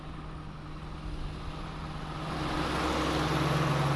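John Deere 8330 tractor's six-cylinder diesel engine running with a steady low hum and a faint high whine, growing louder over the last second and a half as it comes close.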